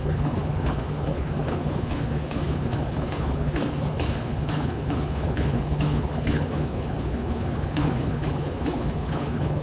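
Light metallic clicks, about two a second, from a hand tool turning the bolt at the top of a connecting rod's big end, stopping near the end. Under them runs a steady low machinery hum.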